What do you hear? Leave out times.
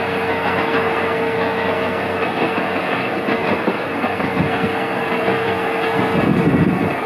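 Iyonada Monogatari diesel sightseeing train running by, a steady engine hum with wheels clicking over the rail joints.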